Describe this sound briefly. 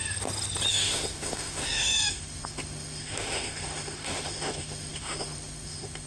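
Outdoor ambience of insects droning steadily with a high tone and birds chirping now and then, with intermittent soft scrapes from a hand concrete edger being run along the wet edge of a fresh slab.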